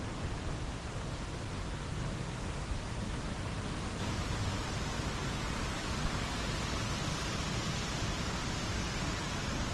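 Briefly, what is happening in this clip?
Steady rush of a small waterfall pouring over a rock ledge into a creek pool, growing gradually louder as it is approached.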